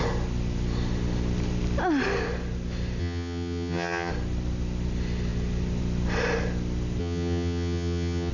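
A woman sobbing and gasping in grief: a ragged, breathy sob every two seconds or so, the loudest about two seconds in as a cry that falls in pitch. A steady low hum runs underneath.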